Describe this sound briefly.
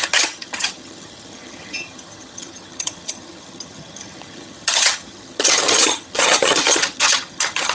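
Metal tools and small steel parts clinking and clattering while a diesel injection pump is taken apart with a Torx driver.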